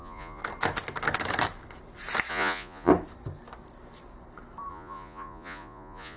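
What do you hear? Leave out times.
A deck of tarot cards being riffle-shuffled: rapid patters of card edges flicking together in a couple of bursts.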